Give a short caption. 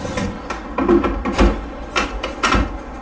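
About eight separate knocks and clinks of kitchen containers being handled on a countertop: a glass blender jar loaded with tomatillos, its lid and a jar of chicken bouillon being picked up and set down. The blender is not running.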